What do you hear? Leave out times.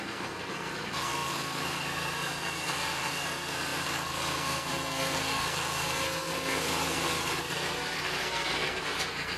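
Peterson Automated Swingblade Mill running, its engine working steadily while the 10-inch circular swingblade cuts through a log.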